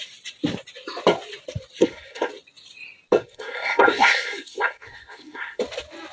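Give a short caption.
Wooden spoon stirring and pressing a thick, stiff white porridge in a metal pot, with sharp knocks of the spoon against the pot at irregular intervals.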